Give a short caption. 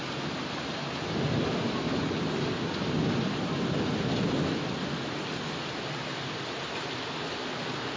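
Tropical storm wind and rain: a steady hiss.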